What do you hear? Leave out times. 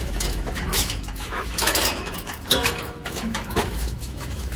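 Metal rattling and clanking of a galvanized chain-link kennel gate and its fork latch as the latch is worked, with a dog standing up against the wire.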